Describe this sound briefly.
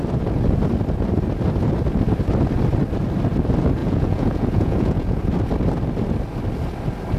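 Wind buffeting the microphone on the deck of a moving passenger ferry, a steady low rumble mixed with the rush of the boat through the water.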